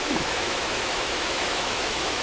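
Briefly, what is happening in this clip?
Steady splashing of water falling in thin streams from the pipes of a recirculating fish-tank system into the vats below.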